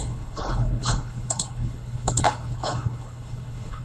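Several faint computer-mouse clicks at uneven intervals, over a low steady hum.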